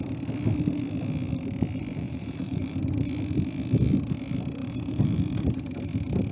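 Small fishing boat's engine running steadily, a constant hum under a rough wash of water and wind noise.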